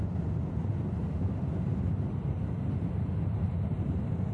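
Steady low rumble of road and wind noise inside a car's cabin while it travels at highway speed.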